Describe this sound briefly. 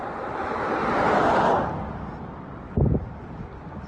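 A car passing close by on the road.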